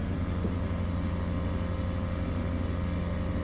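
Fishing boat's engine running steadily, a constant low drone with a faint steady hum above it.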